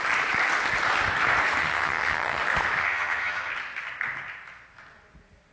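Audience applauding, a dense patter of hand claps that fades and dies away about four and a half seconds in.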